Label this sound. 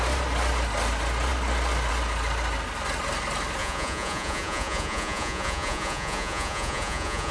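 forklift engine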